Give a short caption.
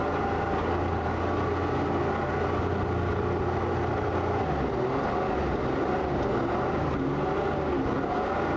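Four-wheel drive's engine running under load through mud, its note rising and falling with the throttle.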